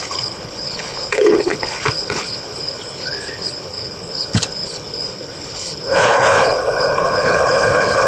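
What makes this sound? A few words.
pouring water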